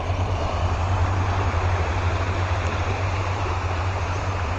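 Steady rushing of a shallow river running over a rocky riffle, with a constant low rumble beneath it.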